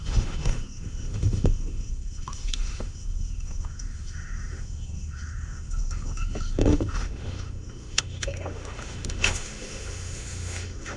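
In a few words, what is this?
boat engine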